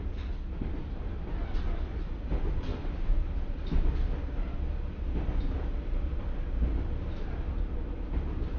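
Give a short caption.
Inside a JR West KiHa 47 diesel railcar with a Komatsu engine and KTF3335A transmission: steady low running rumble of the engine, transmission and wheels on the rails as the train slows from about 66 to 46 km/h. A few sharp clicks come through along the way.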